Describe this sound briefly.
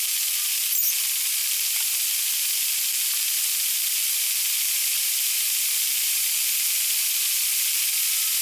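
Steady high hiss.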